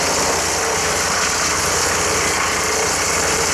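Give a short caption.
Wood chipper running steadily while branches are fed into its infeed.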